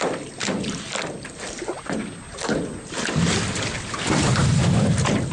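Aluminium canoe being paddled close by: a string of sharp knocks and splashes from the paddle strokes, with a louder stretch of rushing noise in the middle as the canoe comes in.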